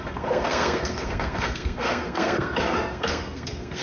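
Kitchen utensils, a spatula and spoon, knocking and scraping against baking pans, bowls and a slow cooker: a run of irregular light clinks and taps.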